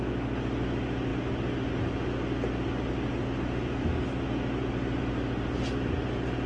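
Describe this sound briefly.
Laser engraver running while it burns a design into wood: a steady machine hum from its motors and fan.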